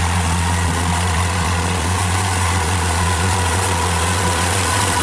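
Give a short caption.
New Holland TT55 tractor's diesel engine running steadily under load while dragging a levelling harrow across the field, with a high wavering whine above the engine note.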